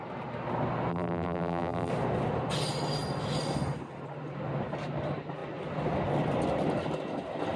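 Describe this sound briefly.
Metra stainless-steel bilevel commuter cars rolling past at close range, their wheels rumbling on the rails.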